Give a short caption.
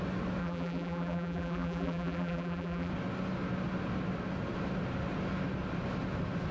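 Steady road noise heard inside a car cabin at highway speed: tyres running on the pavement with a constant low engine hum underneath.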